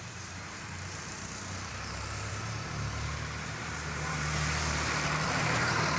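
A motor vehicle's engine passing by, with a steady low hum that grows louder to a peak about five to six seconds in, then starts to fade.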